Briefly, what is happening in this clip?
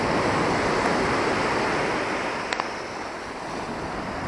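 Black Sea waves breaking and washing over a pebble beach.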